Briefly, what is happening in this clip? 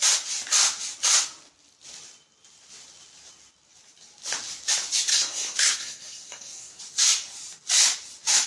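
Manual hand pump inflating a foil balloon.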